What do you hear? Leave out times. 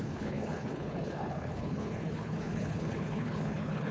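Street traffic.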